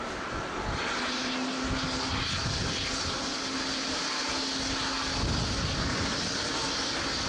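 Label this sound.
jet engine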